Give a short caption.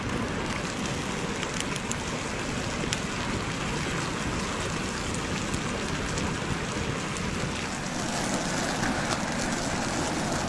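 Food frying in hot oil: a steady sizzling hiss with scattered crackles, shifting in tone a few times along the way.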